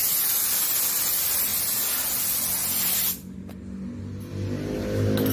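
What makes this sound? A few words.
spray gun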